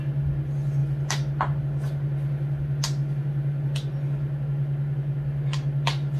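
Steady low electrical hum with about seven short, sharp clicks scattered through it, the loudest two close together about a second in.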